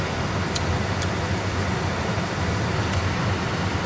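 Steady low hum and rush of an Airbus A320 full flight simulator's cockpit, with two sharp clicks about a second in from knobs on the glare shield panel being set.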